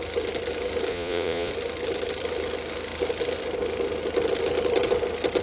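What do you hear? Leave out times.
Wood lathe running steadily with the Sorby RS-3000 ornamental turning device's vibrating cutting head working into a spinning piece of very dry big leaf maple.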